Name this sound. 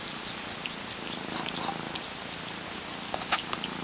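cat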